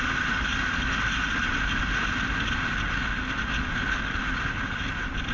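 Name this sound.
vehicle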